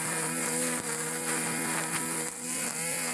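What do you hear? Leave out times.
Backpack brush cutter's small petrol engine running steadily while its 2.2 mm nylon trimmer line cuts grass. The engine note wavers a little as the line meets the grass.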